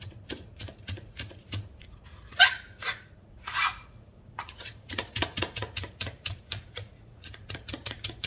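Chef's knife chopping fresh rosemary on a plastic cutting board: scattered taps at first, then a quick even run of about four or five chops a second in the second half. Two brief louder rasps come a little before the middle.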